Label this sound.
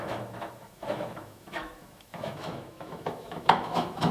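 sheet metal cutting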